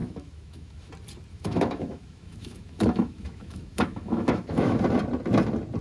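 Moringa drumsticks knocking and clattering on a large metal tray: several separate knocks as bundles are set down and handled, then a denser clatter over the last two seconds as the pods are spread out by hand.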